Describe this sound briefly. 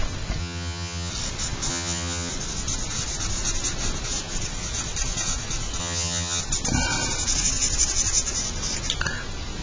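Charcoal scratching and rubbing across drawing paper.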